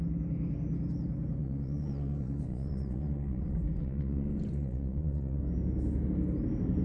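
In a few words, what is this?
car engine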